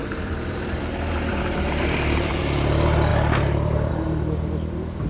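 A motor vehicle's engine passing by, growing louder to a peak a little after three seconds in and then fading away, with one short knock at about the loudest point.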